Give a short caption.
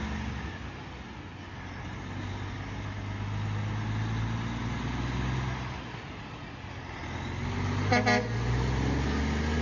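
Heavy trucks going by, their diesel engines pulling and rising in pitch in repeated steps as they go up through the gears.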